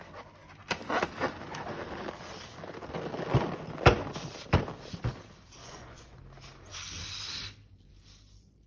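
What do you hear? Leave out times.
Slime being squeezed and squished by hand: an irregular run of wet, crackling squelches.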